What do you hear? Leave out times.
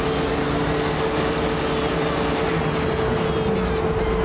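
Ford Focus ST 2.0 TDCI diesel running on a rolling-road dyno: a loud, steady mechanical running noise with a constant hum.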